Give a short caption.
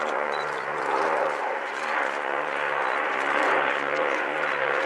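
Two Avro Lancaster bombers flying past in formation.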